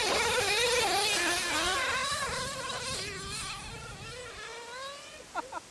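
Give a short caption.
Small two-stroke nitro glow engine of a BSD 908T 1/10 RC truck, revving up and down quickly under constant throttle changes as it drives.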